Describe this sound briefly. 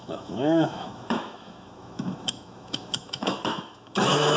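Sharp plastic clicks and knocks from the Power Wheels forward/reverse switch and shift lever being handled and worked.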